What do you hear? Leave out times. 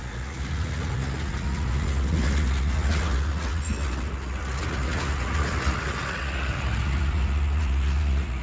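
A moving road vehicle heard from inside.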